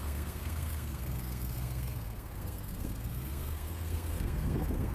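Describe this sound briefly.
BMW M3 E92's 4.0-litre V8 running at idle, with several brief louder swells in the engine and traffic sound over passing street traffic.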